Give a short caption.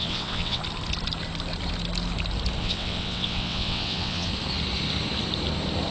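Small garden fountain trickling steadily, thin streams of water splashing down into a barrel pool. Wind buffets the microphone in places.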